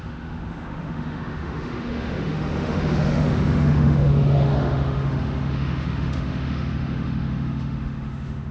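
A motor vehicle passing by: a steady engine hum with a rushing noise over it that grows louder to a peak about four seconds in, then slowly fades.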